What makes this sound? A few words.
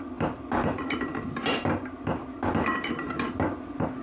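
hammer and drift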